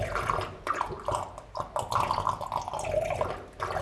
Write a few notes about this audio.
Into the underground iron mine. This is a place I know as the farting tube. Water is entering into a small tube, below a concrete wall. A small vortex makes farts. But today, there's very much more water as habitually, essentially because it's raining a lot since 2 months. Lot of water means this tube is vomiting. Indeed, water constantly increases and decreases, making this throw up belching sounds. Is this better than farting ? Not sure !